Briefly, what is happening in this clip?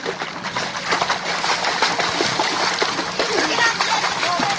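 Steady splashing and churning of pool water as a child swims, kicking his legs at the surface.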